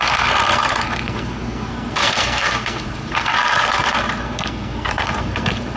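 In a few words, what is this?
ice cubes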